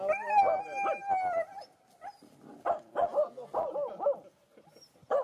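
Finnish Spitz whining and yelping, excited by a Canada goose swimming close by: a falling whine, a long high held whine, then a quick run of short yips and more whines near the end.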